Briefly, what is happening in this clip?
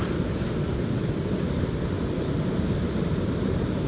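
Ocean surf washing and foaming over the sand, with a low rumble of wind on the microphone.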